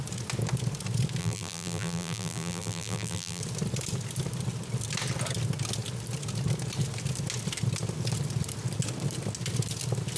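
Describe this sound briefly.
Wood log fire crackling in an open fireplace, with irregular sharp pops and snaps over a steady low hum.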